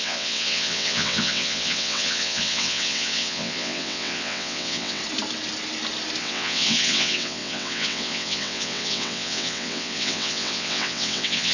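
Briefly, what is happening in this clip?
Water running from a kitchen faucet sprayer into a stainless sink and a plastic bucket.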